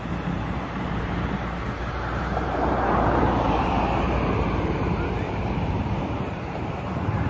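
Low, steady drone of a boat engine out on the water, under a rushing noise that swells about three seconds in and then eases off.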